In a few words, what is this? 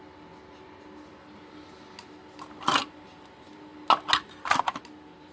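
server blade handling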